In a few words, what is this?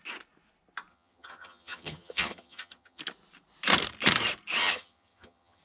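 hand tools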